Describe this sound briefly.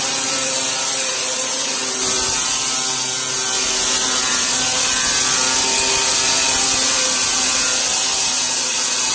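Etching engraving head of a Steeltailor Legend B52 CNC plasma table scribing lines into sheet steel.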